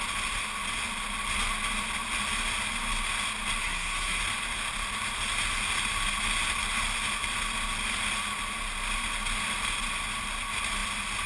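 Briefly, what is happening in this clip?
BMW Z4 Coupé cruising at a steady speed, heard from a camera mounted outside the car. Wind rushes over the camera, with tyre and road noise and a low drone underneath.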